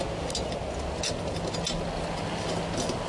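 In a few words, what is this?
mower blade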